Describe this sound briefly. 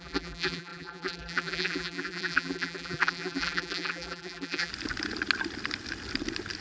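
Underwater noise picked up by a camera held underwater over a coral reef: a steady crackling, bubbling water sound full of small clicks, with a faint low steady hum underneath.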